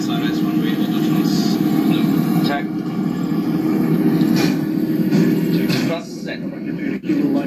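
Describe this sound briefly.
Airliner cockpit noise during a night takeoff.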